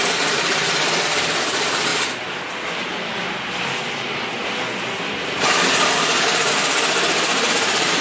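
Impact wrench hammering in two bursts of nearly three seconds each, with a pause of about three seconds between, running in the mounting bolts of an excavator final drive.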